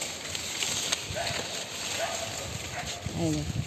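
Leafy branches of a potted tree being handled and pushed aside, rustling and knocking irregularly close to the microphone. A brief voice sounds near the end.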